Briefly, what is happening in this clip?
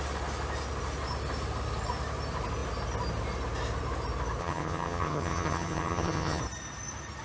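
Heavy diesel earthmoving machinery running steadily.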